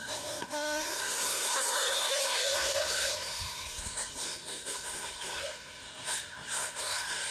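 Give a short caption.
1/8-scale radio-controlled off-road buggies lapping a track: the small glow engine of a nitro Kyosho MP9 TKI3 revving up and down together with electric buggies, the pitch climbing and dropping again and again through the corners and straights.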